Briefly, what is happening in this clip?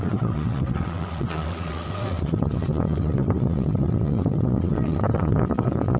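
Ferry's engines running with a steady low rumble, heard from the open deck.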